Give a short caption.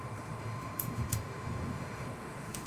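Light clicks and taps of an iPhone 7 screen assembly and phone frame being handled. There are a handful of scattered clicks.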